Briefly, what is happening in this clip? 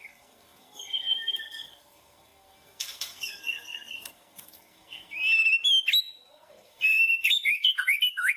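White-rumped shama (murai batu) singing: varied, clear whistled phrases broken by short pauses. These are mixed with fast runs of rapidly repeated notes (trotol).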